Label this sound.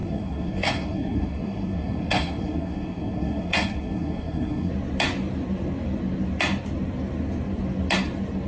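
metronome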